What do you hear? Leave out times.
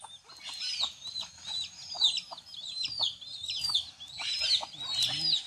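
Birds chirping steadily.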